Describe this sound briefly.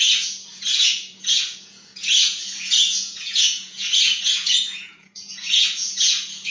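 A flock of budgerigars (budgies) chirping and chattering in quick, overlapping calls that keep coming with only brief gaps. A faint steady low hum runs underneath.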